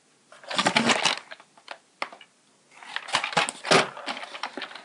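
Handling of the cardboard box of a Plarail toy train: rustling and scraping in two short stretches, with a few light clicks between them and a sharp knock a little before the end.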